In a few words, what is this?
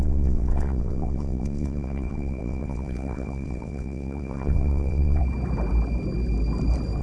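underwater ambience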